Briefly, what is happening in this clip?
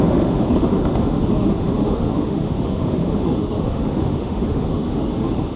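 Wind buffeting the microphone of a wing-mounted action camera on an RC plane in flight.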